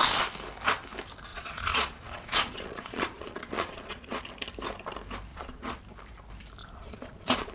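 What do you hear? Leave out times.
Close-miked eating: crisp crunches of food being bitten and chewed.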